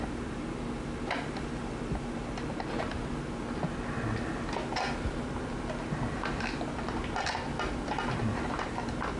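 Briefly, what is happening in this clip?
Small metallic clicks and clinks of a screwdriver turning the screws that hold a variac's steel front cover. They come irregularly.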